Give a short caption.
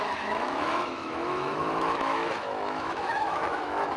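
Ford Mustang drift cars sliding sideways, engines revving up and down hard over continuous tyre squeal and skidding. The pitch of both engine and squeal keeps rising and falling.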